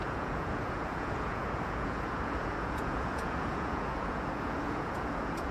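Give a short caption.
Steady city street traffic: a continuous wash of car and tyre noise, with a few faint brief clicks and knocks.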